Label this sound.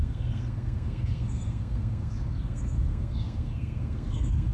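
birds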